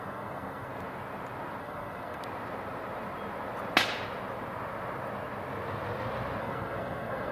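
GM G22W diesel-electric locomotive approaching with a passenger train, its engine rumble and rail noise growing slowly louder. A single sharp crack stands out about four seconds in.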